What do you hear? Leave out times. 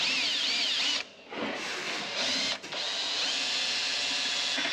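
Cordless drill boring holes into a steel turbo exhaust manifold runner for EGT thermocouple bungs.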